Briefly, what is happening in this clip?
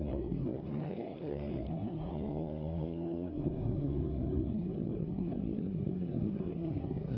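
Motocross bike engine under race load, revving up and falling back over and over as the rider accelerates, shifts and brakes around the track.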